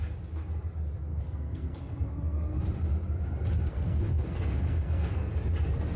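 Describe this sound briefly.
Low-floor electric city bus heard from inside the cabin.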